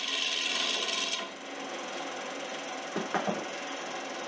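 Turning tool cutting into a spinning Western red cedar loom on a wood lathe, a hissing shaving sound that stops a little under one and a half seconds in. The lathe keeps running with a steady hum, and a few quick knocks come past the middle as a tool is set down in the wooden tool rack.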